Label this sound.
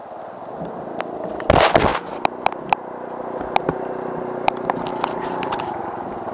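ATV engine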